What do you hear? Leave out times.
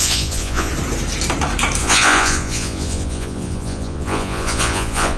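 Hard plastic parts clicking and knocking as a toner cartridge is picked up and handled, with a few short scrapes.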